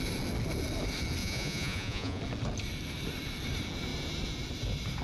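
Wind buffeting the microphone, a steady rumbling rush, with a faint steady high tone underneath.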